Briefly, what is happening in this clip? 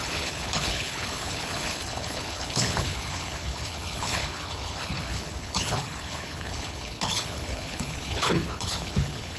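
Shrimp frying in a metal wok with oyster sauce just poured over them, a steady sizzle.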